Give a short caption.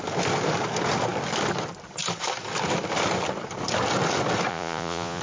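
Hollow plastic duck decoys clattering and knocking together, with their anchor cords rustling and shallow water splashing around them as they are gathered and bundled by hand.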